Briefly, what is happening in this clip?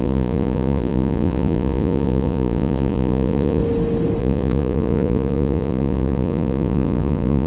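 Jet airliner cabin noise on final approach, heard from a window seat over the wing.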